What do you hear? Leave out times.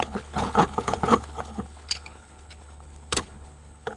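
A steel socket wrench and an adjustable spanner clink and clank against the nuts and bolt of a rusty sidecar suspension unit as the nuts are worked loose. The clicks and knocks come irregularly, some in quick clusters.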